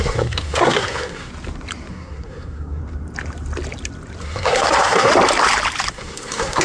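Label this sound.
fish splashing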